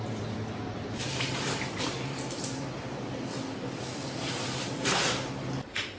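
A large monkfish being slid and handled on crushed ice on a prep table: short scraping, crunching sounds, the loudest about four and a half seconds in. Under them runs a steady kitchen hum that cuts off about a second before the end.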